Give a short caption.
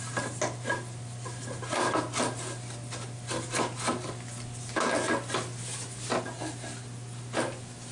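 Toyota Prius hybrid battery modules, in plastic cases, being slid and pushed together in the pack tray: irregular clicks and knocks of plastic against plastic and metal, with rubbing between them.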